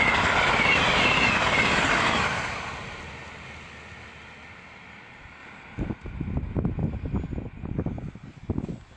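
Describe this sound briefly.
Siemens Velaro RUS "Sapsan" high-speed electric train going by at speed.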